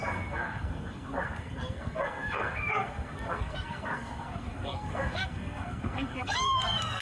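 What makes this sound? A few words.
dog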